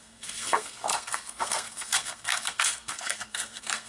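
Paper pages and a divider being handled and pressed onto the plastic discs of a discbound planner: a run of irregular light clicks and paper rustles.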